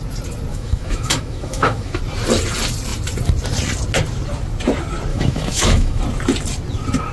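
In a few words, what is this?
knocks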